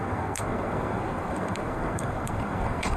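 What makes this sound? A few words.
wood fire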